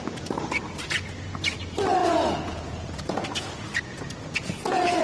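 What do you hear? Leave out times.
Tennis rally: a ball struck back and forth by racquets.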